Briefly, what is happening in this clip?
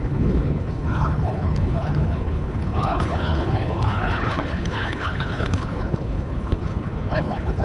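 Footballers calling and shouting to each other during play.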